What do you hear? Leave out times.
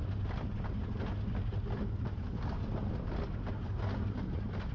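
Narrow gauge 2-6-2 steam tank engine running along the line, heard from its cab: a loud, steady running noise with a dense stream of small knocks and clatter.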